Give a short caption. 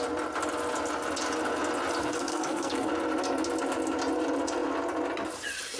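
Tap water running and splashing into a stainless steel bowl of soaked seaweed in a stainless steel sink as the seaweed is rinsed by hand.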